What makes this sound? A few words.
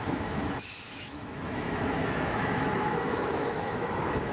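passenger train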